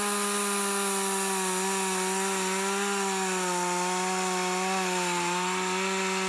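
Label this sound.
chainsaw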